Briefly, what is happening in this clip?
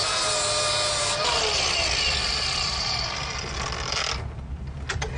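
Angle grinder running against the corner of a steel flat bar, deburring it and grinding a channel for the weld.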